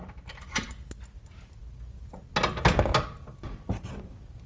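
Metal clicks, rattles and knocks from handling the cable-tethered release pin on the swing-away mount of a Thule Terrapin hitch-mount cargo box. The loudest clatter comes about three seconds in, with a sharper knock just after.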